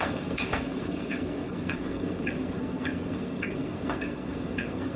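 Clock ticking steadily, about two ticks a second, over a low steady hum. A few sharp clicks in the first second come from handling a seed container and measuring spoon.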